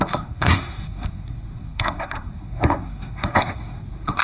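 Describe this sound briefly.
Irregular clicks and knocks of a hand screwdriver tightening screws into an IKEA Malm bed frame's height-adjustment fittings.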